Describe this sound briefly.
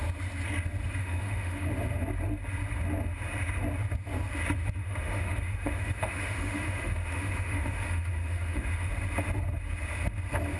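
Wind and water rushing past an action camera on the deck of a sailboat heeled hard in rough seas.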